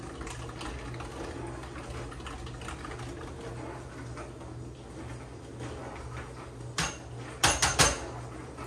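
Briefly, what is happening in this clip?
Sugar syrup being stirred in a plastic pitcher with a long metal utensil, dissolving one part sugar in one part water: a steady swishing of liquid.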